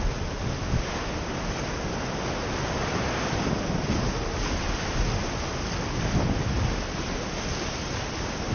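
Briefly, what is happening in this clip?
Whitewater rapids rushing steadily around a raft running through them.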